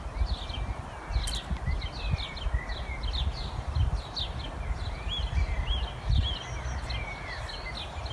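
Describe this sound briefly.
Small birds chirping and singing in the background, over a low rumble with occasional dull bumps.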